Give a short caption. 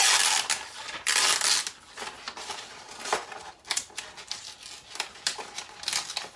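Cricut Infusible Ink transfer sheet being weeded by hand: the ink sheet cracking and crinkling as pieces are broken off and peeled from its clear carrier film.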